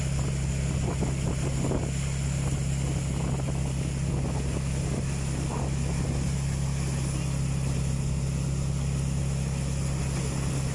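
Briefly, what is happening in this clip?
Outrigger boat's engine running steadily at cruising speed, a constant low drone, with water rushing and splashing along the hull and bamboo outriggers.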